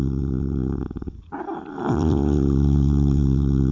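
An animal's low, drawn-out growl. One growl ends about a second in with a rattle, and after a short break another long growl starts and holds almost to the end.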